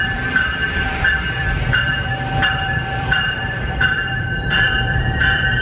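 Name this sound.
train bell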